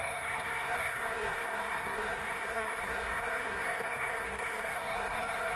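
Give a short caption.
Onboard sound of a heavyweight superbike's engine under hard acceleration.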